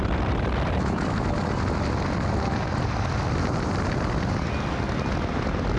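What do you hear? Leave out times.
Helicopter in flight heard through its open door: steady rotor and engine noise mixed with heavy wind rushing over the microphone.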